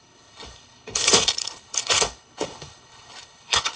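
Paper and craft supplies being handled, rustling and crinkling in a few short bursts, then one sharp click near the end, the loudest sound.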